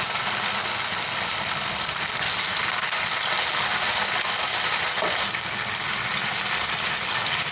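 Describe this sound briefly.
Batter-coated cauliflower pieces deep-frying in hot coconut oil: a steady sizzle that starts as the batter drops into the oil, while a spoon stirs the pieces.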